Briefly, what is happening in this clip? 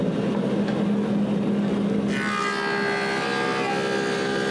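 Woodmaster 725 planer with a helical cutterhead running with a steady hum.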